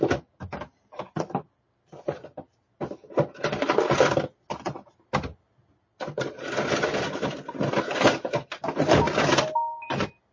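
Loose salvaged batteries clattering and rattling against each other and a hard plastic tub as they are rummaged through and picked out by hand. There are scattered knocks and two longer runs of dense rattling, and a short squeak about nine and a half seconds in.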